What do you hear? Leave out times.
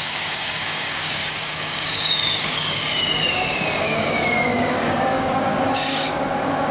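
EF64 electric locomotive and its train departing.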